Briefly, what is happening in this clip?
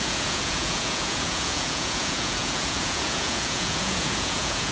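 Wachirathan Waterfall in heavy flow, pouring down a tall rock face: a steady, unbroken rush of falling water.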